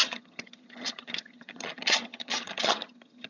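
A hockey card pack's wrapper crinkling and cards sliding against each other as they are handled, in a run of short, uneven rustles.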